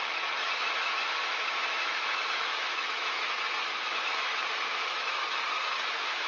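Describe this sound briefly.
Kawasaki Versys 1000 LT's inline-four engine idling steadily in neutral at a little over 1,000 rpm.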